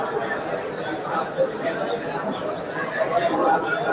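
Indistinct background chatter of several people talking at once, with no one voice standing out.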